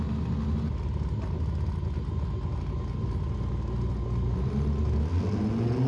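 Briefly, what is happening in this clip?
Drag race car's engine blipped in short revs.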